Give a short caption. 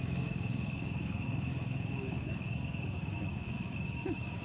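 Steady insect chorus holding two even high tones.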